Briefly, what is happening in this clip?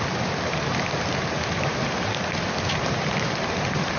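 Light rain falling: a steady hiss with many small scattered ticks of drops.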